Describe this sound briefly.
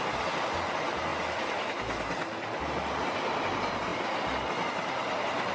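Passenger train coaches rolling past close by: a loud, steady noise of steel wheels on the rails, with irregular low thumps underneath.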